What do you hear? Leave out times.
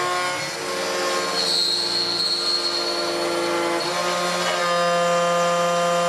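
CNC router spindle driving an end mill through an aluminium plate: a steady, loud machining whine with several ringing tones from the cut.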